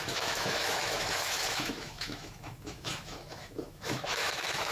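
Paper burger wrappers crinkling as they are handled, in two stretches: the first couple of seconds and again about four seconds in.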